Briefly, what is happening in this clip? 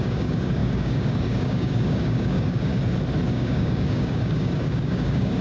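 Steady cabin noise inside an Embraer E190 airliner on final approach: a low rumble from its two GE CF34 turbofans and the airflow, with a faint steady hum.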